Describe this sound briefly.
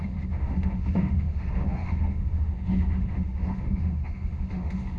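Steady low rumble of wind and rushing water on a camera mounted on a Challenger sailing trimaran sailing close-hauled, with scattered small knocks of water against the hull.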